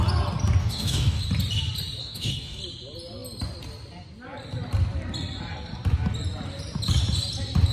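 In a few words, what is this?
basketball game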